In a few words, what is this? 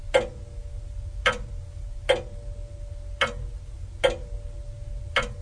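pendulum clock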